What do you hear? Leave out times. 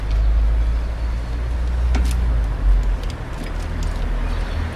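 Street traffic passing.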